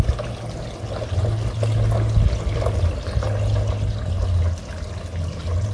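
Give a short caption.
An LGB G-scale steam locomotive without a sound unit, so only its electric motor and wheels are heard, runs past on garden track pulling goods wagons. There is a low rumble that comes and goes, with small clicks from the wheels on the rails. Garden pond water trickles steadily underneath.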